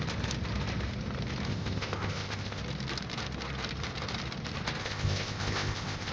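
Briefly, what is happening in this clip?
Rain falling on a car's roof and windscreen, heard from inside the moving car: a steady hiss of fine drop hits over a low hum of engine and tyres on the wet road.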